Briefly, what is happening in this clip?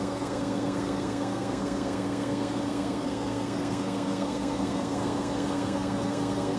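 Steady hum of a powered-up CNC lathe's electrical cabinet and cooling fans: a few steady low tones under an even fan-like rush.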